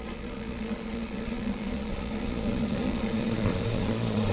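Indian Railways electric multiple unit (EMU) train approaching and running past close by: a steady electric hum that grows louder as it nears, with a couple of sharp wheel clacks near the end.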